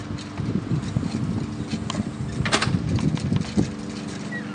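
A steady low engine drone, with a single sharp click about halfway through.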